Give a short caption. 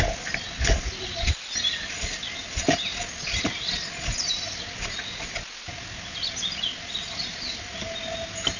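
Kitchen knife slicing vegetables on a thick round wooden chopping block: irregular sharp knocks of the blade striking the wood.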